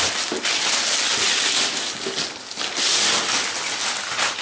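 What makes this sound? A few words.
plastic bag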